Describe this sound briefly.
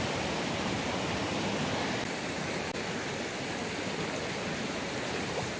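Steady rush of a river running over rapids, with two brief breaks in the sound.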